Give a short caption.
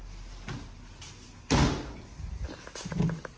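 Clear plastic safety cover of a break-test machine being handled and shut: a few light knocks.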